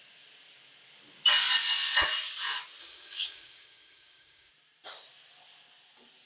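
Aluminium double-head cutting machine at work: bursts of harsh, hissing noise with a high ringing tone, the loudest lasting over a second and holding a sharp knock. A shorter burst follows, then another about four and a half seconds in.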